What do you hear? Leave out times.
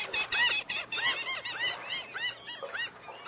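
A flock of birds calling.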